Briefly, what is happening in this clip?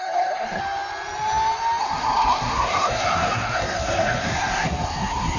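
Twin electric motors of a Radjet Ultra RC jet drive on a 6S battery run up under slowly opened throttle.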